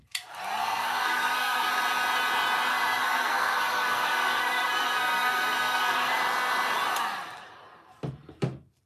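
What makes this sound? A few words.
heat gun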